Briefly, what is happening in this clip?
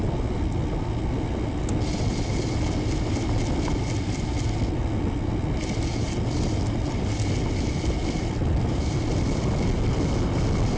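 A motorcycle passing at high speed.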